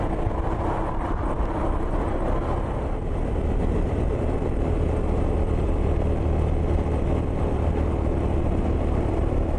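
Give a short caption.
Motorcycle engine running steadily at road speed, with wind noise.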